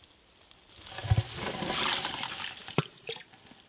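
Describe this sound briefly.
A concrete inspection-chamber cover being lifted off and laid down in the grass.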